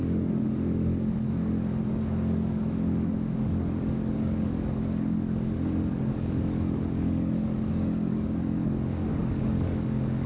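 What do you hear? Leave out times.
Jet ski engine running at a steady cruising throttle, a constant hum that holds its pitch, heard from the rider's seat over the hiss of water and wind.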